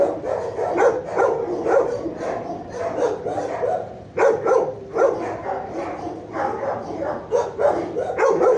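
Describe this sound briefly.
Many dogs barking and yipping over one another in a shelter kennel block, a constant uneven chorus with no pause.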